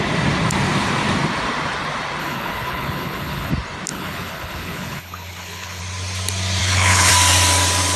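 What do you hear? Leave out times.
Yellow Kirnitzschtal tramway tram passing close by: a steady motor hum under the rumble of its wheels on the rails, with a few sharp clicks.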